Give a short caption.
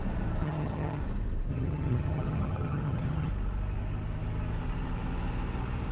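New Holland tractor diesel engine running steadily, its pitch shifting slightly a few times as engine speed changes.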